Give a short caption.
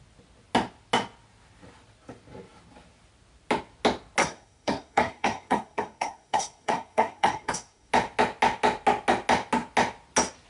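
Small hammer tapping little tacks in to hold a curtain on a vanity: a few taps, a pause.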